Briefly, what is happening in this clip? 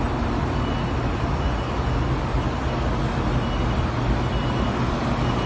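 Taiwan High Speed Rail 700T trainset standing at the platform just before departure: a steady low hum.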